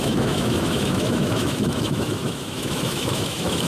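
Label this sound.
thunder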